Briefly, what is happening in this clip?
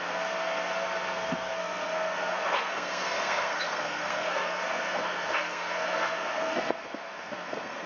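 Liebherr 954 demolition excavator's diesel engine and hydraulics running steadily with a faint whine.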